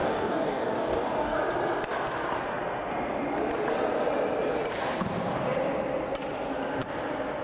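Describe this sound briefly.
Badminton being played in a large sports hall: repeated sharp racket hits on the shuttlecock and thuds of players' shoes on the wooden court, over steady background chatter of onlookers.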